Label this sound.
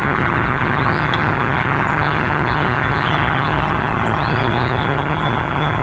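road traffic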